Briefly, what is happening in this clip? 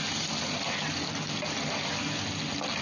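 Mutton curry with tomatoes sizzling in a pot as a spatula stirs it, with a few short knocks of the spatula against the pot.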